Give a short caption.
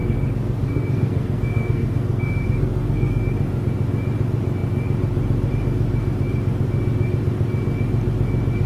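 Steady low diesel engine drone, the kind of hum a large moored ship's engines or generators make at berth.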